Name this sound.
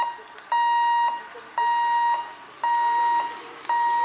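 level crossing alarm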